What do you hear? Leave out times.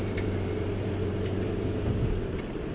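Car interior noise while driving: engine and tyre rumble on the road.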